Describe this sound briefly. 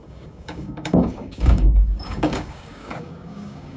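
A lever handle pressed on an interior door and the door swung open: a series of clicks and knocks from the handle and latch.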